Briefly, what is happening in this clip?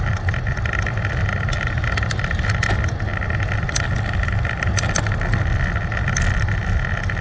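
Steady wind and road noise on a GoPro's microphone while riding: a constant heavy low rumble with a steady hum on top and scattered small ticks.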